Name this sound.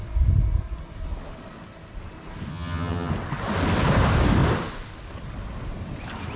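waves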